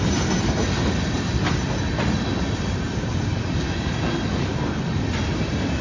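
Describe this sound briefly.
Freight cars of a long mixed manifest train (tank cars, gondolas and covered hoppers) rolling past.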